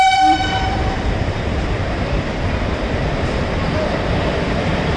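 A single high-pitched horn blast from Kalyan WCAM3 twin electric locomotives, about a second long, followed by the steady rumble of the locomotives rolling in along the track.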